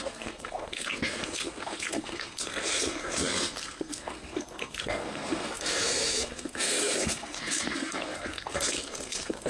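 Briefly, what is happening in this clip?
Close-miked eating of juicy momos (Nepali steamed dumplings): chewing, wet lip smacks and clicks, and sucking slurps of the juice from the dumplings.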